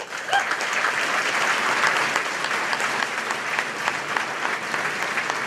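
Audience applauding: many people clapping at once, steady throughout.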